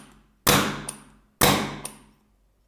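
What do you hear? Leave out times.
Planet Eclipse GMEK mechanical paintball marker dry-fired on air, each trigger pull giving a sharp pop with a short metallic ring.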